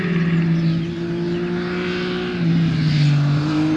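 Triumph Speed Triple RS's 1050 cc three-cylinder engine running at steady high revs on track. The pitch steps down slightly twice, and the sound gets a little louder about two and a half seconds in.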